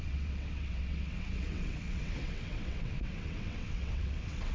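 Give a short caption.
Tropical-storm wind and rain: a steady low rumble with a hiss of rain over it.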